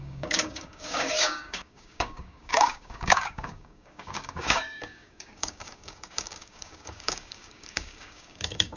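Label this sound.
3D-printed part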